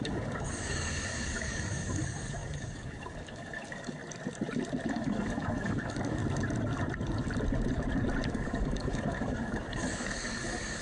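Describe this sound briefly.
Scuba diver breathing through a regulator, heard through the camera's underwater housing: four slow breath cycles, each a hissing inhalation through the regulator and a long gurgling rush of exhaled bubbles.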